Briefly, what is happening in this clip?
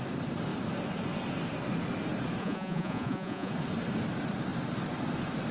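Steady running noise of a Sanyo Shinkansen bullet train at speed, heard inside the passenger car: an even rumble and rush from the wheels and the air rushing past, with no changes or sudden sounds.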